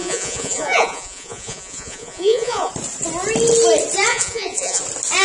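Children's excited voices, with wordless exclamations and one call rising sharply in pitch near the end. Cardboard box flaps rustle at the start as the parcel is opened.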